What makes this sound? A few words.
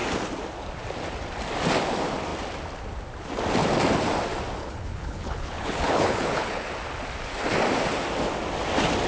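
sea waves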